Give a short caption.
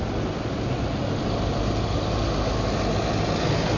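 Street traffic: vehicle engines running as cars and a bus drive past.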